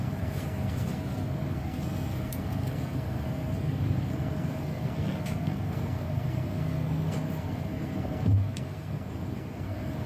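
Steady low rumble of background noise with a faint constant hum, broken by a single low thump a little before the end.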